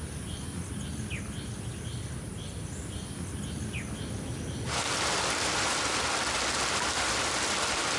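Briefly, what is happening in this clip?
Tropical forest ambience.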